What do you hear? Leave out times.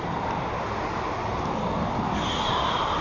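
Steady rush of a white-water river.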